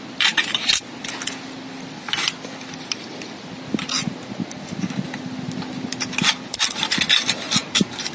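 Camp stove parts being handled: irregular clicks and rattles, a few at first, then a busy run of them from about the middle until near the end.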